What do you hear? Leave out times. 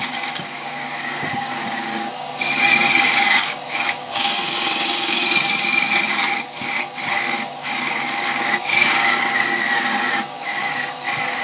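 Wood lathe spinning a log while a hand-held gouge cuts into it: a steady motor hum under a rough shaving noise that swells and eases as the tool is pressed in and backed off, with brief drops in level.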